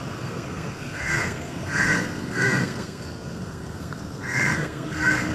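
A crow cawing: three caws in quick succession starting about a second in, then two more near the end.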